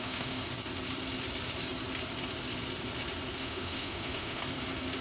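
Steak searing in a hot pan: a steady fat sizzle with scattered small crackles and pops.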